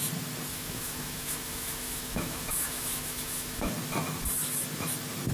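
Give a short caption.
Marker pen writing on lined paper: several short scratchy strokes, with a few soft knocks of the pen on the paper between them.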